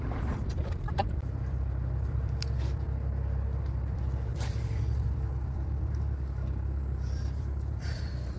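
Steady low rumble, with a few faint clicks and ticks over it.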